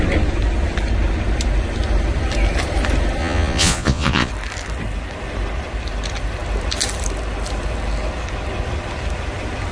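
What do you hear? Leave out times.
Car engine running low while a tyre rolls over and crushes brittle objects, giving a few scattered sharp cracks.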